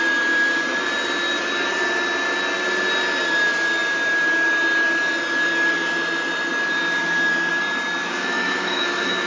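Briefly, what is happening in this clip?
Oreck XL XL2100RHS upright vacuum cleaner running steadily while vacuuming hair from carpet.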